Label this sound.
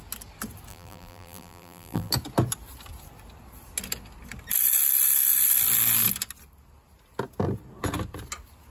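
power ratchet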